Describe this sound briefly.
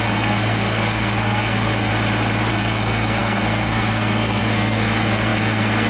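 Compact tractor engine idling steadily.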